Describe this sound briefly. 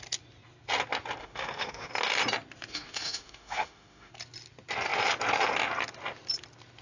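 Long steel screws clinking together as they are gathered by hand off a workbench and dropped into a plastic bag, in scattered clusters of small metallic clicks and rattles.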